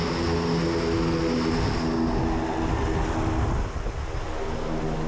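Engine and propeller of a single-engine high-wing plane running on the ground, a loud steady drone.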